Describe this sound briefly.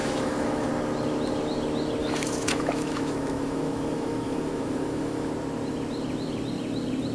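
Bass boat's bow-mounted electric trolling motor running with a steady hum. A few short sharp noises cut through it.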